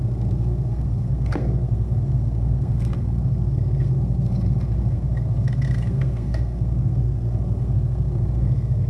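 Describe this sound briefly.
A steady low rumble runs throughout, with a few faint, sharp clicks scattered through it from a small tortoise biting into a romaine lettuce leaf.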